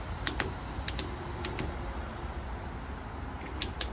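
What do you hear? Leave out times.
Push-button switch on a small boat light clicking as it is pressed repeatedly to cycle through its colours.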